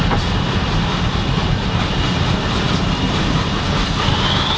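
Train running along the track, heard from inside a passenger carriage: a steady rumble of wheels on rails. A faint rising whine starts near the end.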